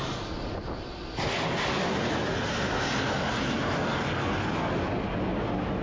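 A ship-launched missile's rocket motor as it climbs away: a steady rushing noise mixed with wind on the microphone. It dips just before half a second in and comes back abruptly half a second later.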